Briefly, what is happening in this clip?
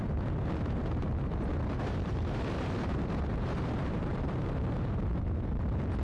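Loud, steady freefall wind buffeting a skydiver's camera microphone, with the noise heaviest in the low rumble.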